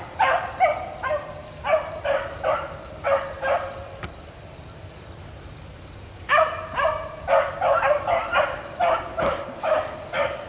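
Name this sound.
beagle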